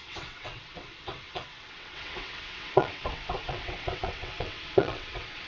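Chef's knife chopping parsley on a wooden chopping board: a run of quick, uneven knocks of the blade on the wood, growing louder from about three seconds in.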